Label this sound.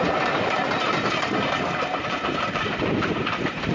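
steam train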